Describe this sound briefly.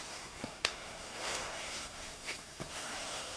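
Cotton dust bag rustling as a leather mule shoe is drawn out of it, with a few light taps and clicks of handling.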